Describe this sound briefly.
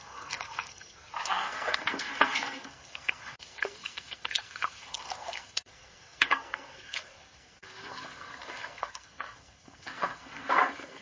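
Hands sloshing and splashing through shallow water in irregular bursts while groping along the bottom for snails.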